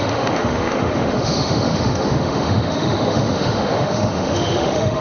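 Basketball game on a wooden indoor court: the ball bouncing as it is dribbled, with short high sneaker squeaks, over a steady hall hubbub.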